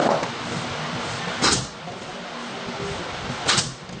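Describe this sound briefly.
Nail gun firing sharp shots into wood strips: a quick run of shots.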